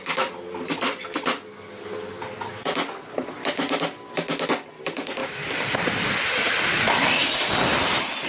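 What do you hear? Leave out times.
Rapid, irregular knocks and taps of woodworking tools striking wood.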